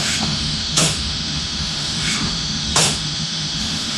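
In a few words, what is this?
shovel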